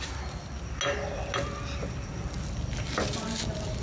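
Three sharp metal clinks with a brief ring, the loudest about a second in: a steel wheel wrench knocking against a car's wheel nuts as it is fitted to loosen them.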